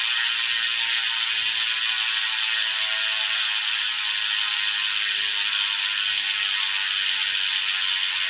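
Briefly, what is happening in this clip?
KT DHF412 rear hub's freehub pawls buzzing as the freely spinning rear wheel coasts, a loud, continuous ratcheting whose pitch slowly falls as the wheel loses speed.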